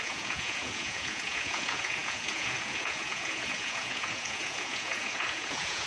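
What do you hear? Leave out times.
Heavy rain pouring onto wet tiled paving and a flooded street: a dense, steady hiss of splashing drops.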